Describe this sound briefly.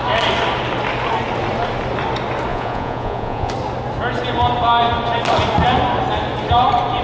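Badminton match sound.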